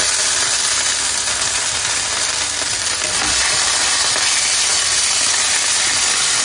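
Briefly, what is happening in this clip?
Pork chops sizzling steadily in hot oil in a nonstick frying pan, with a few sharp knocks.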